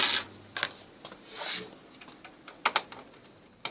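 Scattered sharp plastic clicks and knocks, with a soft rustle in the middle, from the back cover of an HP Envy 23 all-in-one PC being handled and unclipped.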